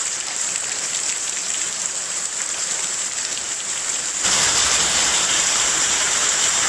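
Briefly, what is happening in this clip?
Torrential rain pouring down steadily.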